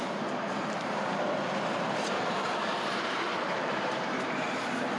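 Highway traffic going by, a steady road noise that swells around the middle as a vehicle passes.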